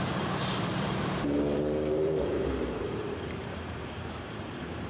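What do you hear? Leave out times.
Idling vehicle engine at a roadside scene. It starts as a low background hum.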